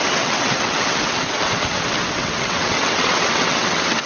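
Whitewater rushing steadily through the rapids of an artificial slalom course, a continuous even roar.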